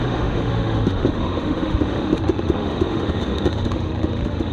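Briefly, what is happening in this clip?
Husqvarna TX300 two-stroke dirt bike engine running under way, its revs falling and rising with the throttle as the bike slows and picks up again on rough ground.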